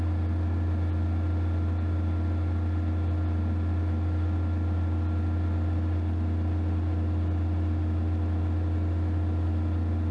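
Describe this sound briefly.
Kubota F300SW engine-driven welder-generator running steadily, generating power at its outlets. Its engine holds one even, low drone with no change in speed.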